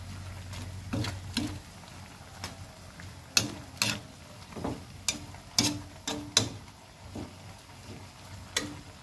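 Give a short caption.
Metal spoon stirring squash and malunggay leaves in coconut milk in a metal pan, clinking and scraping against the pan at irregular intervals.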